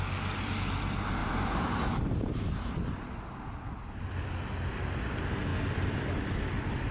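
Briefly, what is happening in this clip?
Sports cars driving past one after another, their engines and exhausts swelling and fading as each goes by; among them a Porsche 911 and a BMW saloon.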